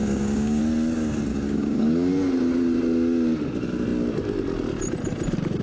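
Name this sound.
dirt bike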